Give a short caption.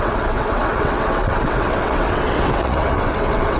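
Steady wind rush on the microphone with the tyre and road noise of an e-bike riding along a paved street, heaviest in the low rumble.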